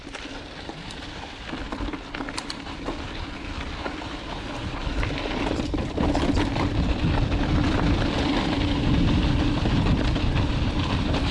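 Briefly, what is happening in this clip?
Full-suspension mountain bike descending a rocky trail: tyres rumbling and crunching over rock and dirt, with frequent clicks and knocks from the bike and wind rushing over the microphone.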